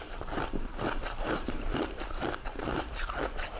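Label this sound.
ice chewing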